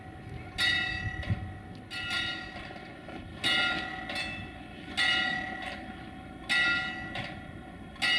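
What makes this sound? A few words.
bell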